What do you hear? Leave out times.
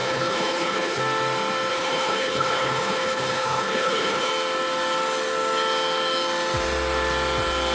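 Benchtop jointer (surface planer) running with a steady motor whine as a board is fed across its cutter block.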